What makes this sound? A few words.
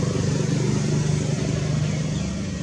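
engine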